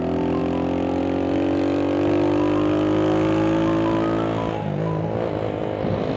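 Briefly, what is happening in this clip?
Motorcycle engine heard from the pillion while riding, its pitch rising steadily as it gathers speed.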